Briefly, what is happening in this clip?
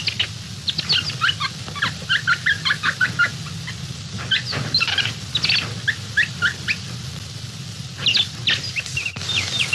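Jungle bird calls: many short chirps and trills.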